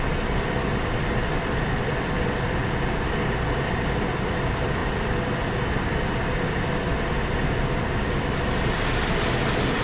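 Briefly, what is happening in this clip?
Steady industrial machine noise, a dense even hum and hiss with no distinct strokes.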